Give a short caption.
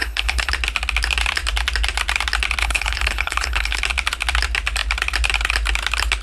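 Continuous fast typing on a GMMK Pro aluminium keyboard fitted with unlubed Prince tactile switches and Cherry-profile PBT keycaps.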